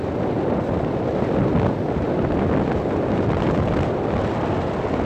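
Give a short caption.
Loud, steady wind buffeting on a phone microphone mixed with vehicle and road noise, recorded from a moving vehicle.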